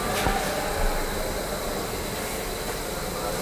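Room tone in a lecture hall: a faint, steady hum, with one faint click about half a second in.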